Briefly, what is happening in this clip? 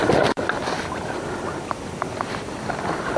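Footsteps crunching and squelching over wet stones and mud, with scattered small clicks and splashy scrapes.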